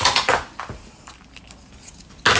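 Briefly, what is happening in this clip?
Hands smoothing and pressing a sheet of foam clay over a styrofoam gumdrop form: soft rubbing strokes with many scattered light taps and clicks.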